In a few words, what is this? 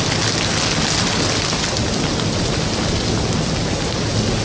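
rain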